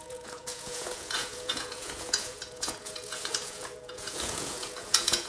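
Bubble wrap crinkling and rustling as an exhaust pipe section is pulled out of its plastic sleeve, in irregular crackles and clicks, with one sharp, louder snap about five seconds in.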